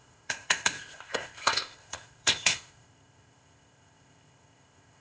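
Pots, pans and utensils clanking on a stovetop: a quick run of sharp metal knocks and clinks lasting about two seconds.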